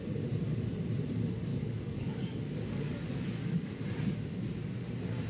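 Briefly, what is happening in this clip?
Steady low rumble of a moving passenger train, heard from inside the coach.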